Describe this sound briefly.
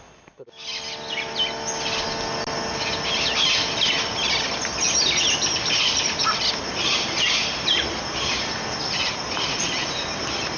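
Outdoor ambience of birds chirping and calling over and over.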